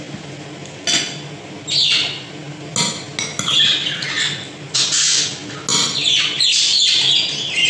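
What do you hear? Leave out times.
A caged pet bird chirping and squawking on and off in many short, high calls, with an occasional clink of a spoon or fork against a dish.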